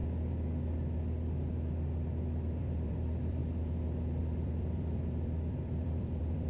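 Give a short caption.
Beechcraft Bonanza V35's six-cylinder piston engine and propeller droning steadily in cruise, heard inside the cabin as a loud, even low hum.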